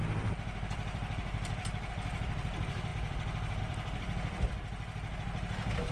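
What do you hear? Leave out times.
Woodland Mills HM130 portable sawmill's petrol engine idling steadily between cuts, with scattered wooden knocks and clunks as a log is rolled and turned on the mill bed with a cant hook.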